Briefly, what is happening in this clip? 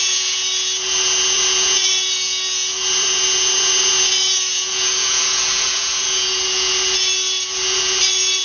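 A drill press drilling into steel stock, a rough, dense cutting noise.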